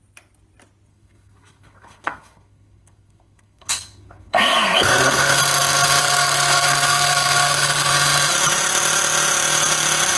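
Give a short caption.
Hyper 21 three-port nitro glow engine in a Hobao Hyper 7 TQ RC car, freshly re-pinched with a replacement head shim, on a test start.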